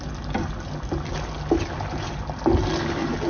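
Thick buffalo hot sauce being stirred with a wooden spatula in a nonstick pan, giving wet squelching and small bubbling pops. The sound cuts in after a brief dead gap at the start.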